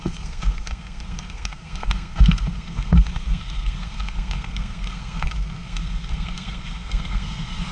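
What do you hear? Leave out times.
Mountain bike riding over a rough grass and gravel track: a steady low rumble of wind buffeting and tyres on the microphone, with sharp knocks and rattles from the bike over stones.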